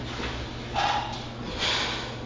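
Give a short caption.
Indistinct voices over a steady low hum, with a few short clicks and knocks scattered through.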